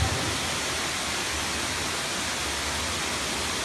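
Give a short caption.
Several thin waterfalls pouring down a rock cliff: a steady, even rush of falling water.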